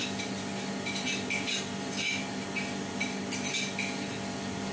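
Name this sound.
dishes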